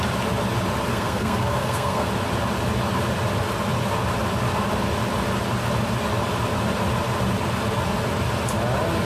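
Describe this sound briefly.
Kitchen range hood fan running steadily with a low hum, over shrimp frying in a stainless steel pan and being stirred with chopsticks.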